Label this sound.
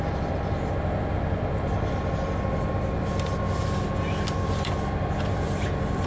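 washing machine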